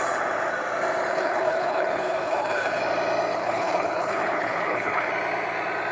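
Simulated diesel truck engine sound from a 1/14-scale Kenworth RC truck's sound unit as the truck drives slowly past. It runs steadily, with its pitch rising slightly partway through.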